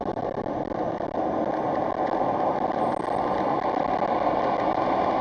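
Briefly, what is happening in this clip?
Car driving, its engine and tyre noise heard from inside the cabin.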